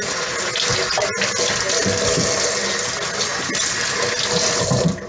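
Kitchen faucet running into the sink, shut off abruptly near the end.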